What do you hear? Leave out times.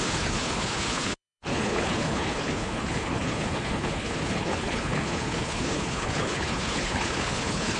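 Steady, even rushing of a small waterfall and stream cascading over rocks.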